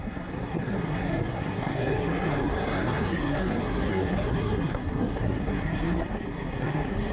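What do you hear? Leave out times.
Engine and road noise from a moving vehicle, steady and continuous.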